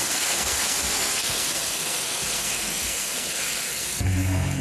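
A leafy tree limb dragged through brush on a rope makes a steady rushing, hissing rustle of leaves. A little past four seconds it gives way suddenly to a low steady hum.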